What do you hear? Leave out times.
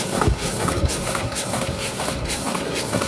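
Ruida RD-12/22-100A high-speed paper cup machine running in production.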